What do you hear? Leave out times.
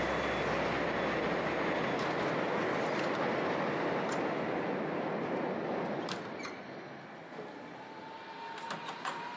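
A passing vehicle.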